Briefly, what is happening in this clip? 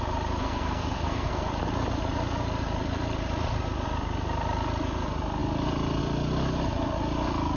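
Dirt bike engine running on a dirt trail ride, its pitch rising and falling with the throttle as the rider accelerates and eases off.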